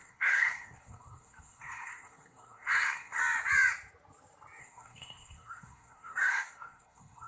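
Crows cawing repeatedly: single harsh caws, then a quick run of three near the middle and one more near the end. Under them runs a faint steady splash of water from the aquarium motor's outflow.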